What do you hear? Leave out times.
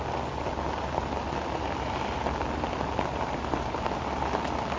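Heavy rain falling steadily.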